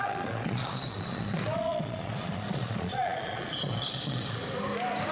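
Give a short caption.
Many voices talking and calling out in an echoing gymnasium, with a basketball bouncing on the hardwood court.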